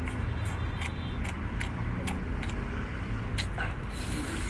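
A steady low engine-like rumble, with irregular sharp clicks and smacks from eating seafood off a skewer.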